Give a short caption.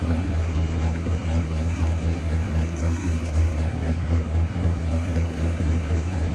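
International Harvester super stock diesel pulling tractor engine idling steadily and loud, with a fast deep pulse.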